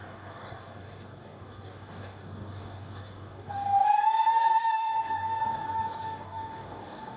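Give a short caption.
GWR 4200-class 2-8-0T tank engine No.4247 running with its train, a steady rumble with faint ticks.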